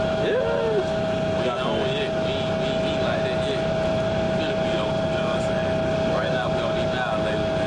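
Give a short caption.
Steady drone of a Greyhound coach on the move, heard from inside the passenger cabin.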